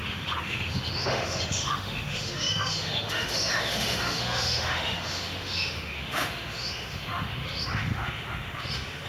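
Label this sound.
bird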